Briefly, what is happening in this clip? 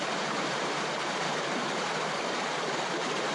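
River water running over a shallow stony riffle: a steady, even rushing.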